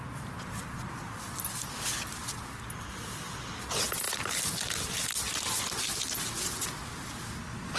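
Dog digging and nosing at a mouse hole in dry grass and leaf litter: crackling rustles and scratches of paw and snout in the litter, which start about three and a half seconds in after a quieter stretch.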